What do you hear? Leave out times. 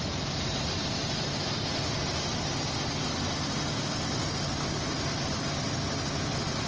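Fire engine's diesel engine running steadily at pumping speed, supplying the attack hoses, a continuous low drone.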